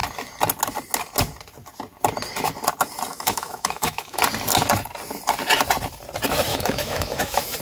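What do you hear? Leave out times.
Irregular clicks, knocks and rattles of plastic and metal as a car steering wheel is worked off its column and its wiring connectors are fed out through it.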